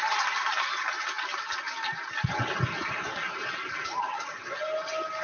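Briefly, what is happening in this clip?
Audience applauding, with a few voices over the clapping; the applause slowly tapers off.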